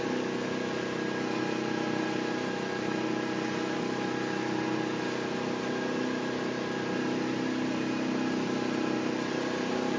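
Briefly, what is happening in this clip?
Hardy Navigator motor boat's engine running steadily under way, heard from inside the wheelhouse.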